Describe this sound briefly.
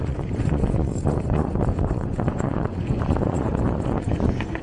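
Wind buffeting the microphone while riding a bike over a rough off-road track, with a steady low rumble and many quick irregular rattles and knocks from the bumps.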